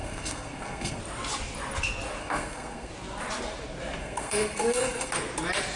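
Celluloid table tennis ball bouncing with sharp light clicks: one bounce about halfway through, then a quick run of bounces near the end, as a player bounces the ball before serving.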